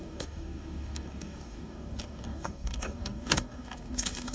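Inside a 1989 Oldsmobile Cutlass Ciera wagon on the move: a steady low engine and road rumble, with the ignition keys jingling and clicking against the steering column now and then.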